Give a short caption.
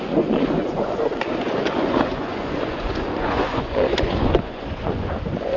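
CAPiTA Super DOA snowboard scraping and sliding over packed, groomed snow, a steady rough hiss with a few small clicks, while wind buffets the helmet camera's microphone.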